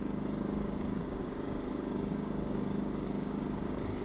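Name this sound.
engine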